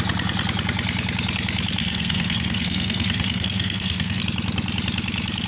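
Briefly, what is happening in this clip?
16 hp diesel engine running steadily, its exhaust beating in a fast, even rhythm.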